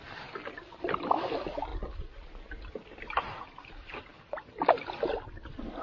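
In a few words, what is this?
canoe paddle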